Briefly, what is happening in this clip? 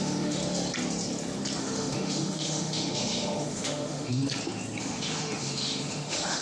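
Close eating sounds of a person chewing noodles and rice and smacking the lips: a steady run of small wet clicks.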